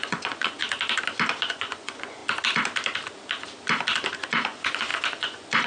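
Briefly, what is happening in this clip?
Typing on a Think6.5 V2 mechanical keyboard with lubed NovelKeys x Kailh Cream linear switches, an FR4 plate and ePBT keycaps: rapid runs of key clacks.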